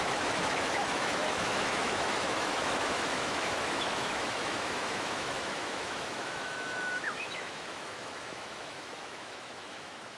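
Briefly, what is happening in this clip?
Waterfall rushing in a steady hiss that fades out slowly.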